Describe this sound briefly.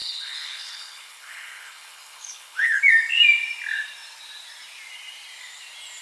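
Songbirds chirping and singing in short bursts of quick rising and falling notes, with brief pauses between phrases.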